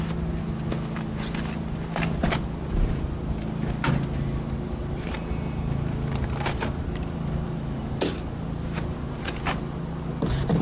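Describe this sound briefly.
Packaging being handled during unboxing.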